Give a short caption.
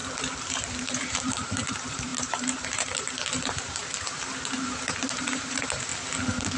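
Light drizzle pattering steadily on a wet paved lane, with many sharp close drops and drips.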